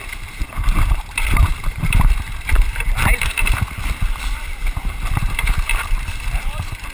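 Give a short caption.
Trail noise of a carbon hardtail mountain bike descending a rough forest singletrack: a steady low rumble from the tyres and wind on the microphone.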